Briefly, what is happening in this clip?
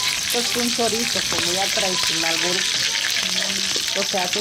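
Food sizzling steadily in a pan over a wood fire, with many small crackles and pops through the hiss.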